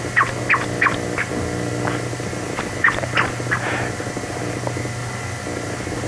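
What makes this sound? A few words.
baby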